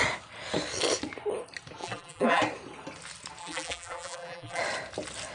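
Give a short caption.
Eating sounds: fingers squishing and mixing soft starchy rice with omelette curry on a steel plate, with chewing.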